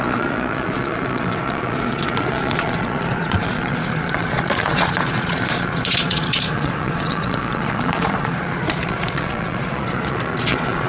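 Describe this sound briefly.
Skunks and raccoons eating peanuts and seed on a wooden deck: scattered crunching and chewing clicks, over a steady low hum.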